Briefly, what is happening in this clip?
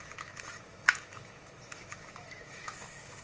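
Steel mixer-grinder jar knocking against a steel bowl as ground mint paste is emptied onto raw chicken.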